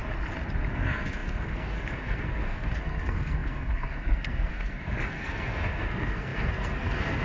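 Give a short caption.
Wind buffeting the microphone over choppy water lapping against a kayak hull, a steady rushing noise with a heavy low rumble, and now and then a light knock.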